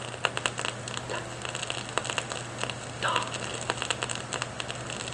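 Vinyl record surface noise in a quiet groove: dense crackle and sharp pops from the stylus over a steady low hum, with a faint voice-like sound a couple of times.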